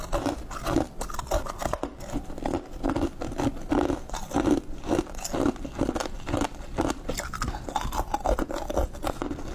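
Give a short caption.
Close-miked crunching of chunks of freezer frost being bitten and chewed, a dense run of crisp crunches with hardly a pause.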